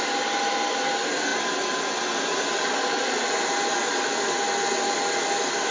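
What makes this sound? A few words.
hair dryer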